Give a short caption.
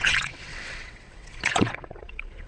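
Sea water sloshing and splashing around a camera as it is dunked below the surface.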